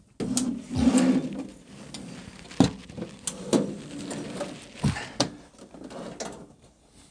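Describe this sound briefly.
Metal knocks, clicks and scraping from a rack-mounted computer chassis and its rails being shifted and worked loose in a rack cabinet.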